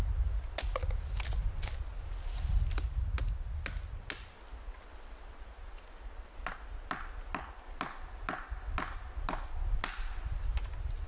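Small hatchet chopping a dead branch laid on a mossy log: a series of sharp chops of steel into wood, a few spaced strikes at first, then a steady run of about two chops a second in the second half.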